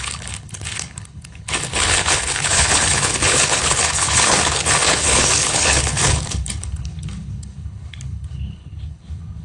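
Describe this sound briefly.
Plastic and foil candy packaging being torn open and crinkled by hand.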